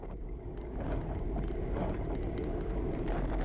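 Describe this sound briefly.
Wheels rolling fast over rough asphalt with a steady rumble, wind buffeting the microphone, and frequent sharp clacks over cracks and bumps.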